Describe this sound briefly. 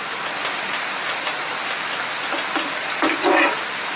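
Plantain slices sizzling steadily in hot frying oil in a pan.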